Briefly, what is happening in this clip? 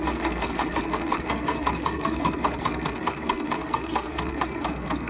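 1902 Singer 27-4 Sphinx treadle sewing machine stitching through two layers of denim at its longest stitch length.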